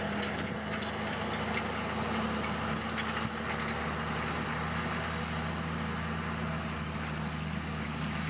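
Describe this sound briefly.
JCB Fastrac 3220 tractor's diesel engine running steadily under load while pulling a harrow through ploughed ground.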